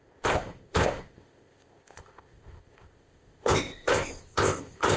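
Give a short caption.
Glock 17 9 mm pistol shots in quick strings with short pauses between.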